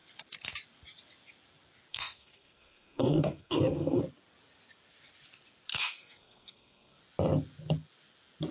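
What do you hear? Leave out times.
Folding knives being handled and set down on a tabletop: irregular clicks, taps and soft knocks with short pauses between.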